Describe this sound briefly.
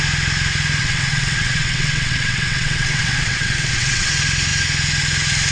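Triumph Rocket III's three-cylinder engine idling with a low, steady hum.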